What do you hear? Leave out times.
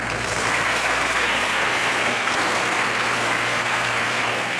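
Audience of seated schoolchildren applauding.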